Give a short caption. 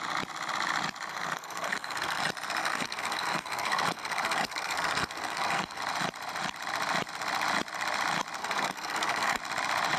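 Eachine hit-and-miss model engine running steadily on benzine, a steady rhythm of sharp firing pops over the continuous clatter of its moving parts.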